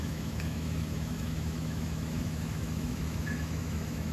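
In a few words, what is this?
spatula and pan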